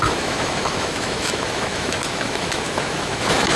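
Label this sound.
knocking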